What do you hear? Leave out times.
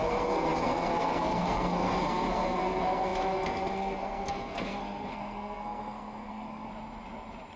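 ČKD-built class 750 'Okuliarnik' diesel locomotive pulling away.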